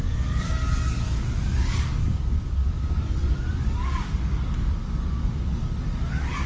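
FPV racing quadcopter's motors whining, the pitch sweeping sharply up three times as the throttle is punched, over a steady wind rumble on the microphone.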